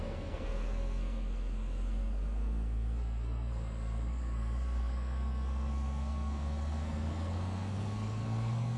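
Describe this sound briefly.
A motor engine running.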